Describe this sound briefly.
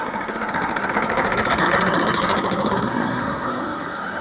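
A small motorcycle riding past.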